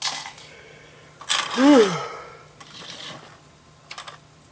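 A man's short, loud breathy vocal sound with a rise and fall in pitch, about one and a half seconds in. Near the end come a couple of small clicks from plastic LEGO pieces being handled.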